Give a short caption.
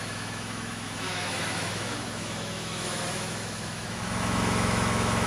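A John Deere LT180 lawn tractor's engine running steadily as the tractor is driven on its freshly rebuilt hydrostatic transmission.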